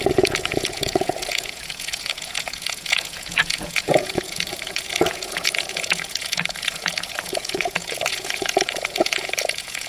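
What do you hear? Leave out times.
Seawater splashing and sloshing around a camera held at the surface.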